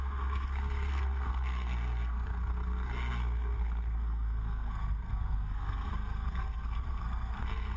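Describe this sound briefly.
Racing kart engine running at speed, heard from a camera mounted on the kart, with a heavy low rumble.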